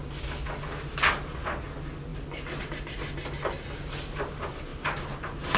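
Soft scattered clicks and rustles from handling a phone and a paper manual, over a steady low hum; a faint thin tone sounds briefly in the middle.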